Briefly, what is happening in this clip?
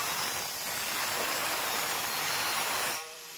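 Handheld angle grinder's disc grinding into a stainless steel handrail tube, a loud steady grinding noise.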